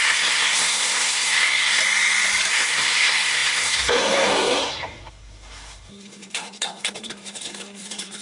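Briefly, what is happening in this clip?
A cloth rubbing and scrubbing on the bare sheet-steel inside of a Compaq Presario SR1000 computer case, in short uneven strokes.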